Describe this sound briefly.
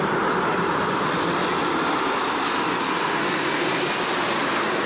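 Jet roar of a B-1B Lancer bomber's four turbofan engines on departure.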